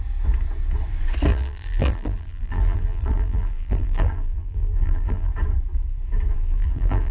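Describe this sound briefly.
Loose wooden bridge planks knocking and clattering under footsteps and a scooter being pushed across, over a heavy, steady low rumble.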